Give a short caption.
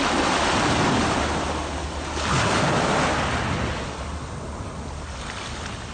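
Gentle waves lapping on a shingle beach: washes of surf that swell and fade.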